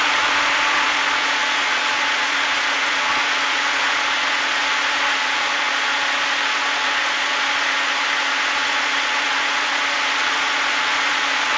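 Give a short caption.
Electric motor and propeller of a HobbyZone Super Cub RC plane running at a steady pitch in flight, heard from the onboard camera, with air rushing loudly over the microphone.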